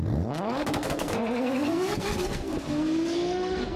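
A car engine revving up hard from a low steady note, accelerating with the pitch climbing, dropping at a gear change about two and a half seconds in and then holding high; a quick run of sharp exhaust cracks and pops comes about half a second in.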